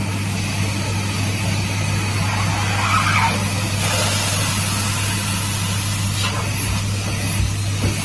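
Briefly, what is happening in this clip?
Numatic Henry cylinder vacuum cleaner running with a steady motor hum and rushing suction as the wand is worked along a carpeted stair edge.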